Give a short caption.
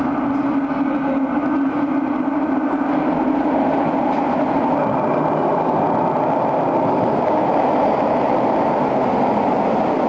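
Subway train arriving at an underground station platform.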